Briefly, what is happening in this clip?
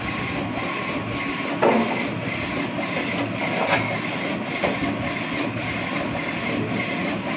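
DTF printer with Epson XP600 printheads printing onto PET film: the printhead carriage shuttles back and forth with a steady mechanical whir and a faint steady whine.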